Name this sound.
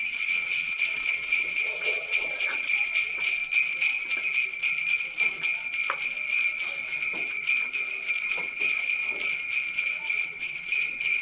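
bells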